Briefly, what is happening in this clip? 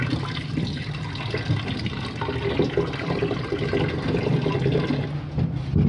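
Water running and sloshing in a stainless steel stockpot in a sink as raw pork is washed by hand.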